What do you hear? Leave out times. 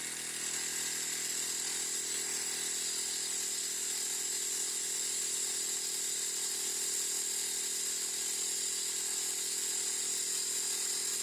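SCA Outback Devil 12 V direct-drive air compressor running steadily under test, with a steady high hiss of air escaping at the opened check valve instead of filling the tank.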